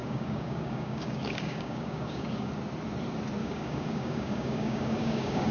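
Steady low hum of city street traffic and running engines, with a few faint clicks about a second in.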